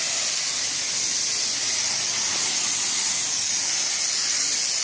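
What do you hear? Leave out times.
Self-service car wash foam lance spraying active foam onto a car.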